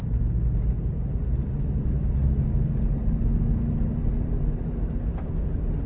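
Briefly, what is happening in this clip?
Steady low rumble of a car's engine and tyres on the road, heard from inside the cabin through a dashcam microphone.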